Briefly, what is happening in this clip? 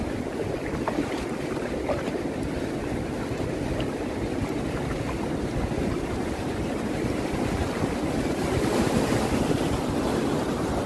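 Ocean surf washing over a shallow sandy beach, with a low wind rumble on the microphone.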